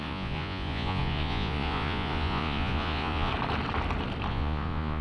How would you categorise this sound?
Sound effects > Vehicles